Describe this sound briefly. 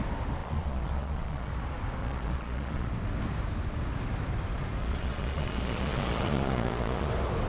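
Steady city traffic and road noise heard while cycling along a street.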